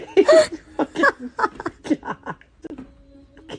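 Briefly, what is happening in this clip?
A person laughing hard off-camera, in runs of quick "ha-ha" pulses broken by a couple of sharp, breathy gasps.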